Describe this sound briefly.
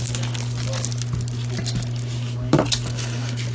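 Light crinkling and crackling of plastic shrink wrap as a sealed Blu-ray case is handled.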